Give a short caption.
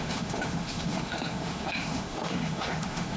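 A man chewing a mouthful of Popeyes spicy fried chicken sandwich: faint, irregular clicks and crunches of chewing.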